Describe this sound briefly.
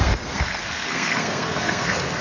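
Floodwater rushing and churning across a track and through a field gate.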